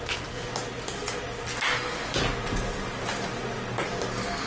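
Trading cards and plastic card holders being handled: a few light, scattered clicks and taps, the sharpest about two seconds in and near the end.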